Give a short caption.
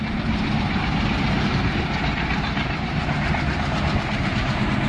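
Twin ALCO diesel locomotives working hard under heavy throttle, a deep engine rumble with a hiss over it. It grows steadily louder as they approach. The thick black exhaust smoke marks the engines being run hard to pull the train.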